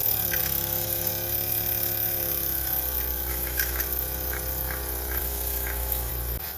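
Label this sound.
electric motor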